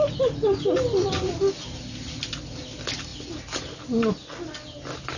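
Low bird calls: a quick run of short calls in the first two seconds, then a single falling call about four seconds in, with a few faint clicks between them.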